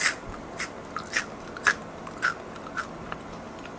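Someone biting and chewing crisp shredded dried squid strips, a series of sharp, separate crunches in an uneven rhythm.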